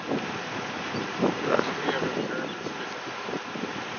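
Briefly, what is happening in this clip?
Wind buffeting the camera microphone in open country, with faint voices in the background.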